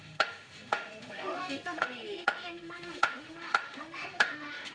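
A heavy knife chopping through large fish on a wooden board: sharp, separate chops, about eight of them, roughly one every half second.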